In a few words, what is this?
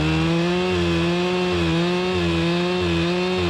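chainsaw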